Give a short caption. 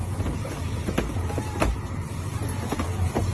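Corrugated cardboard scratcher being worked at by a cat: faint, irregular crackling ticks of the cardboard over a low steady hum.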